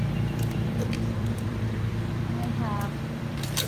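Steady low drone of lawn-mower engines running at a distance, with a brief faint pitched call about three seconds in and a few light clicks near the end.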